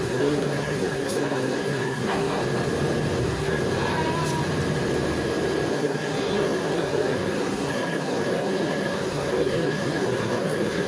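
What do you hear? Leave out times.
Cabin noise of a Volgabus 5270G2 city bus running on liquefied natural gas, on the move: steady engine and road noise with a thin, steady high whine and a few faint clicks and rattles.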